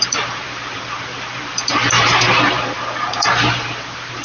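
A few faint computer mouse clicks, some in quick pairs, in near silence.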